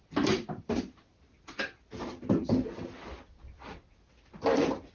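Empty plastic drinks bottles and a milk carton being picked up and set back upright on a carpet: a series of light knocks and clatters, the loudest about four and a half seconds in.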